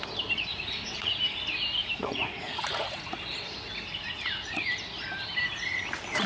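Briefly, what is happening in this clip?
Birds chirping and singing in a busy chorus.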